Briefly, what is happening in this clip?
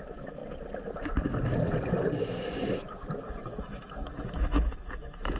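Scuba diver breathing through a regulator underwater.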